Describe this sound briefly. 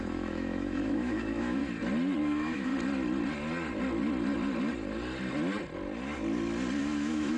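Kawasaki KX250XC dirt bike's engine being ridden hard, revving up and dropping back again and again as the throttle is opened and closed.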